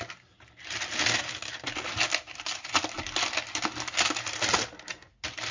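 Small smooth pebbles clattering and clicking against each other and the sides of a plastic tub as a hand rummages through them: a dense run of clicks with a couple of brief pauses.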